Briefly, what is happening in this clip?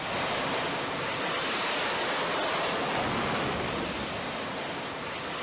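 Steady rushing roar of a jet aircraft launching from a carrier deck.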